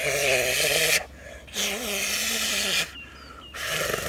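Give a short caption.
A man's voice performing wordless light-language vocalisation in a string of separate phrases. Some are drawn-out tones that waver and glide up and down in pitch; others are short, breathy hissing bursts with brief pauses between them.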